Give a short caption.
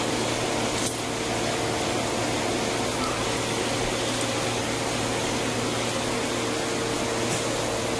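Steady roar of a glassblowing studio's gas-fired glory hole with the hum of its blowers, running without let-up.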